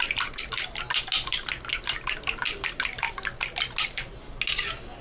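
A spoon rapidly stirring a thick egg, yogurt and oil mixture in a small bowl, clicking against the bowl several times a second. The stirring stops about four seconds in, with one brief burst after it.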